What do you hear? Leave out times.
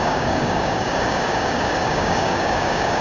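Microburst winds and torrential rain: a loud, steady roar of wind and downpour that eases for a moment a few times.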